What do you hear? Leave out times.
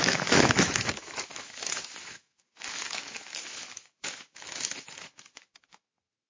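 Plastic packaging crinkling as a plastic mailing bag is opened and the bubble-wrapped package inside is pulled out.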